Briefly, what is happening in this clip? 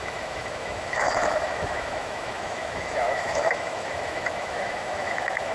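Steller's jay flapping its wings close by on a wooden log, in two short bursts. Around them come a few sharp taps of its feet and bill on the wood.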